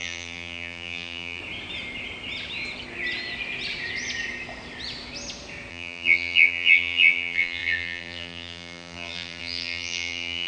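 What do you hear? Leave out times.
Small birds chirping and singing in bursts of quick, high notes with short pauses between them.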